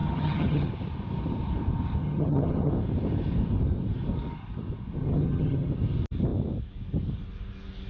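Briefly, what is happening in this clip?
John Deere tractors' diesel engines running steadily at working revs while pulling trailed mowers through grass.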